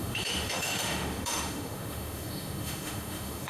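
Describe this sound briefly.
Kitchen dishes and utensils clinking.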